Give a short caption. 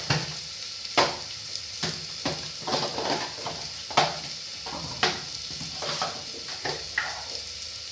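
Onion and spice masala frying with a steady sizzle in an open pressure cooker, with a spoon scraping and tapping against the pot at irregular intervals as it is stirred.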